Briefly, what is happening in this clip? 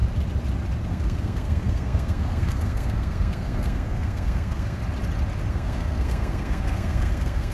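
Steady low rumble in the cockpit of a Boeing 747-400 during its landing rollout, the wheels running down the runway under the noise of the engines and airflow, easing slightly as the jet slows.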